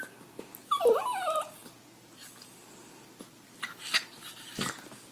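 Small dog whining and yelping in a squabble over a rawhide chew: a couple of short high whines, then a louder wavering whine about half a second in. A few sharp clicks follow later.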